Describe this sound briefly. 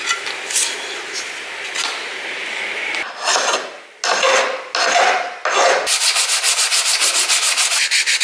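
Wooden knife handle rubbed back and forth by hand on sandpaper: a few separate strokes.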